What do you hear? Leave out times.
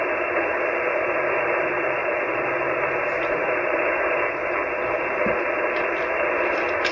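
Icom HF ham transceiver's speaker giving a steady hiss of band noise on 3.900 MHz in the 75-metre band: an empty frequency with no station transmitting. The hiss sounds muffled, with no treble above about 3 kHz.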